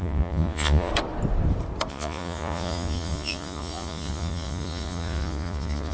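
A conventional fishing reel ticking rapidly and evenly as its handle is cranked, starting about halfway through, after a few sharp knocks about a second in. Wind rumbles on the microphone throughout.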